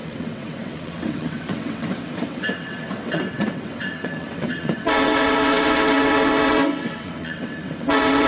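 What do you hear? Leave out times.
Train horn sounding the grade-crossing signal: two long blasts, a short one and a final long one. Under it, the steady rumble of the train running on the rails.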